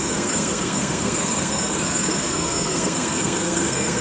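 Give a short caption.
Plastic zipper extrusion machine for pouches running, a steady machine drone with a constant high whine.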